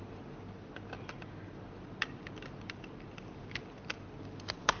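Hard plastic ClicBot robot modules being handled and fitted together: scattered light clicks and taps, the sharpest one near the end.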